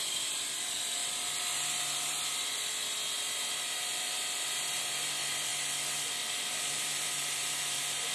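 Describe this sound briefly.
Bosch electric pressure washer running under load, spraying a high-pressure water jet: a steady whine from the motor and pump over the loud hiss of the spray.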